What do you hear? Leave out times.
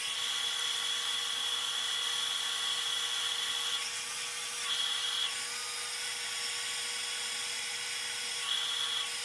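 Handheld hair dryer running steadily, a loud blowing hiss with a constant motor tone and a high whine that comes and goes as the dryer is moved along the round brush.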